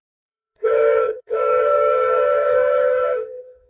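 A whistle-like steady chord sounding twice: a short blast, then a longer one that fades out near the end.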